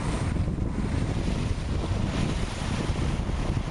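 Wind buffeting the microphone on a moving car: a loud, steady rush with a deep rumble underneath.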